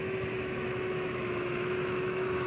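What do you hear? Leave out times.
Zetor Forterra 115 tractor's diesel engine running steadily under load while it tows a harrow-seeder across a meadow, with a constant held tone over a rough mechanical hum that grows a little louder as the tractor comes close.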